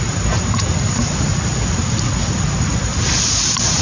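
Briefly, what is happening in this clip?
Steady high-pitched insect trill over a low outdoor rumble.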